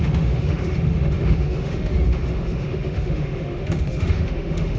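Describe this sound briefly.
Passenger train running, heard from inside the carriage: a steady low rumble of the wheels on the track.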